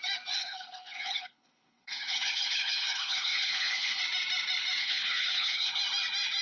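Laughing kookaburra calling in its rapid, cackling laugh of many quick notes, breaking off for about half a second near one and a half seconds in, then resuming.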